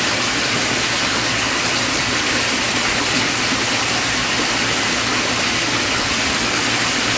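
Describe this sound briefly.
A creek running: a steady, even rush of water that does not change.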